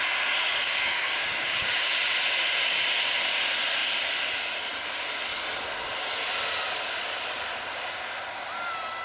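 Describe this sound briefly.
Jet engines of a Boeing 737 airliner running as it taxis: a steady jet roar with a faint whine.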